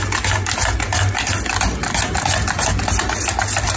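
Wire whisk beating batter in a stainless steel bowl, its wires clicking and scraping against the metal sides in rapid, irregular strokes.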